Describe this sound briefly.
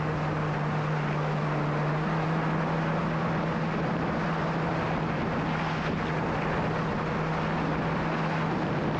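2017 Kawasaki SX-R 1500 stand-up jet ski's four-cylinder four-stroke engine running under way over a constant rush of wind and water.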